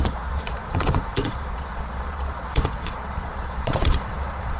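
Computer keyboard keystrokes typing a terminal command: a few separate taps and short runs spread out, with pauses of a second or more between them.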